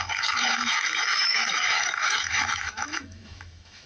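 Audience applause in a hall, dying away about three seconds in.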